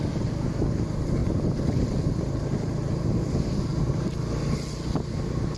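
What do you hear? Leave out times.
Motorcycle engine running steadily under way, heard from the pillion seat along with road noise.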